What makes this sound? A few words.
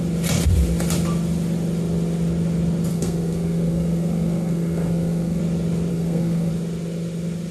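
plumbing fittings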